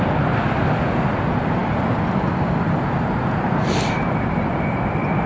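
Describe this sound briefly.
Boeing 777-300's twin jet engines whining and rumbling as the airliner passes low overhead on landing approach.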